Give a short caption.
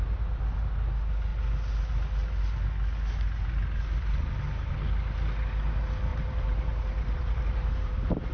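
A 1962 Nuffield 4/60's 3.8-litre four-cylinder diesel idling steadily, with wind buffeting the microphone.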